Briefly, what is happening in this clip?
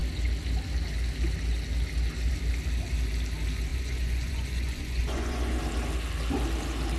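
Split andouille sausages cooking in water in a skillet on a gas burner: a steady sizzling bubble while the added water is still cooking off, before the sausages brown.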